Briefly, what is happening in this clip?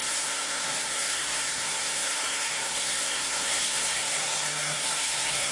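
Handheld percussion massage gun running with a steady motor buzz, pressed against a person's upper back and neck.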